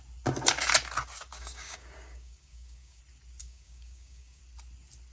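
Paper and sticker pieces rustling and crinkling for about a second and a half as they are handled, followed by a few faint clicks.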